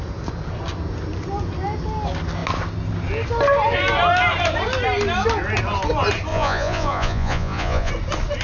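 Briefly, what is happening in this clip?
Voices of players and spectators talking and calling out across an outdoor softball field, no single speaker close enough to be transcribed.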